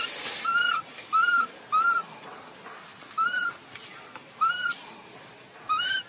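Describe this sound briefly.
Newborn macaque crying: about ten short, high, arching coos that rise and fall, coming in an uneven series with brief gaps. These are an infant's distress calls.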